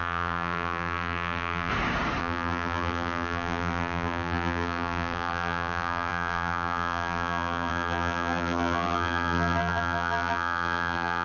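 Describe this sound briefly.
Emergency vehicle sirens approaching.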